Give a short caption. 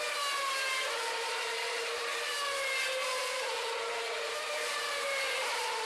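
Formula One cars' 2.4-litre V8 engines running at high revs on the circuit, several at once, their overlapping notes rising and falling in pitch as they accelerate, shift and brake.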